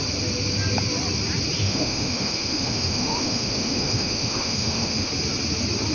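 Steady, high-pitched drone of an insect chorus, with a few faint short chirps scattered through it.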